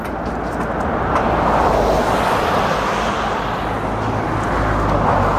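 Road traffic: a steady rush of vehicle noise that swells twice, as if cars are passing, over a low rumble.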